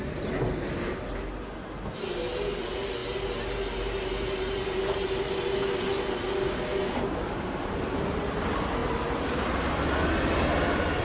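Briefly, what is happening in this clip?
Heavy military vehicle diesel engines running under load with a steady whine. The sound changes abruptly several times where the clips are cut together.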